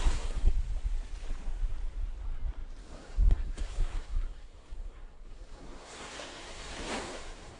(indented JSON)
{
  "title": "bul. \"Primorski\", Primorski, Varna, Bulgaria - Central Beach Varna",
  "date": "2021-12-20 09:25:00",
  "description": "Waves, seagulls and some wind on a sunny winter morning at the central beach of Varna. Recorded with a Zoom H6 using the X/Y microphone.",
  "latitude": "43.20",
  "longitude": "27.92",
  "timezone": "Europe/Sofia"
}